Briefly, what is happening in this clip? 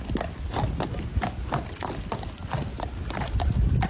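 Friesian horse's hooves clip-clopping at a steady walk on a wet concrete yard.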